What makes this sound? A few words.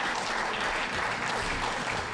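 applause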